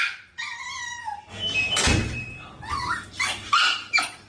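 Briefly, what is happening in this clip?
Maltese dogs whining and yipping in short, high, repeated calls, some falling in pitch: excited whining in expectation of someone coming through the door.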